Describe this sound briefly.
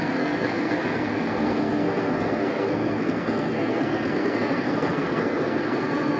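Loud, dense wall of distorted electric guitar through an amplifier, droning steadily without a clear beat.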